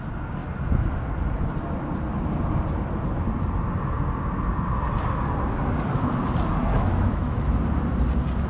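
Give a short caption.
Road traffic going past.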